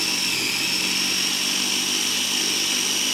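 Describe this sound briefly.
Electric mini chopper running continuously with a steady high whine, its blade churning a thick tempeh and roast vegetable burger mix. The chopper is overloaded: too small for this amount of mix.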